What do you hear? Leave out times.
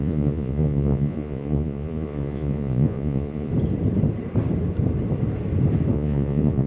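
Wind buffeting the microphone held out of a moving passenger train, over the steady rumble of the train running along the track.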